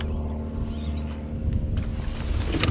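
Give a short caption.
Steady electric hum of a bow-mounted trolling motor on a fishing boat.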